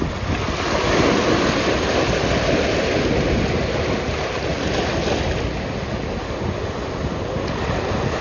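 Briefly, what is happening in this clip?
Ocean surf: a steady rushing wash of breaking waves.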